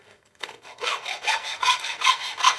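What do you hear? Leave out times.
Hand hacksaw sawing back and forth through a small wooden stick in quick strokes.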